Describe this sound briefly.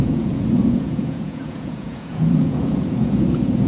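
Rolling thunder.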